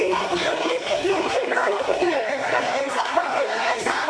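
Overlapping chatter: several people talking at once, with no single voice standing out.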